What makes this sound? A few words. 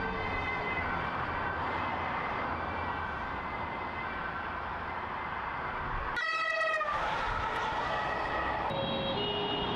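siren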